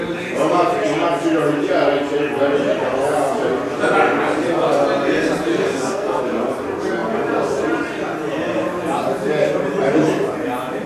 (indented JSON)
{
  "title": "Český Krumlov, Tschechische Republik - Restaurace U Zelené Ratolesti",
  "date": "2012-08-07 20:15:00",
  "description": "Český Krumlov, Tschechische Republik, Restaurace U Zelené Ratolesti, Plešivec 245, 38101 Český Krumlov",
  "latitude": "48.80",
  "longitude": "14.31",
  "altitude": "489",
  "timezone": "Europe/Prague"
}